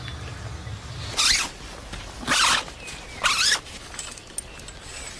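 A zipper pulled in three quick rasping strokes, about a second apart.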